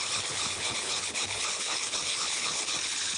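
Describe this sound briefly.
Fine emery paper rubbed in small circles over a plexiglass (acrylic) watch crystal, a steady scratchy rasp as the deep scratches are sanded out.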